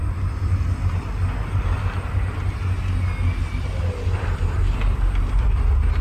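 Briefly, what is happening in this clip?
Heavy diesel earthmoving machinery running.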